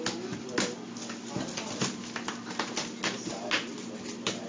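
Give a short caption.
Sock-clad feet tapping and stamping tap-dance steps on a hard floor.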